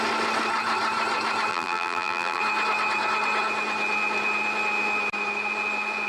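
Electric mixer grinder running steadily at full speed, its steel jar blending mint leaves with ice cubes, sugar and water.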